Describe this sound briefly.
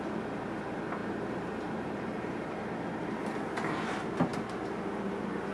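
Refrigerator running with a steady hum while its door stands open, with a few light clicks and knocks as an aluminium beer can is lifted off the shelf and handled.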